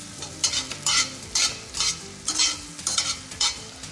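Metal tongs tossing and scraping vegetables in a stainless steel sauté pan, over a low sizzle of frying. The tongs scrape the pan in quick strokes about twice a second.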